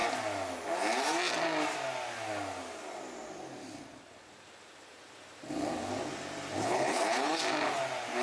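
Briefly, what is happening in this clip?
BMW M4's S55 twin-turbo inline-six, running a Bootmod3 stage 2 tune and catless downpipes through the stock exhaust with its flaps open, revved hard while parked: several short blips rising and falling.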